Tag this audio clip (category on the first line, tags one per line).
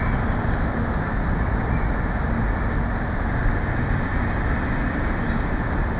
Soundscapes > Nature
sound-installation
Dendrophone
nature
natural-soundscape
data-to-sound
artistic-intervention
modified-soundscape
soundscape
field-recording
weather-data
raspberry-pi
phenological-recording
alice-holt-forest